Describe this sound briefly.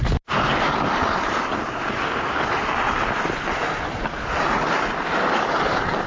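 Wind blowing across a helmet camera's microphone.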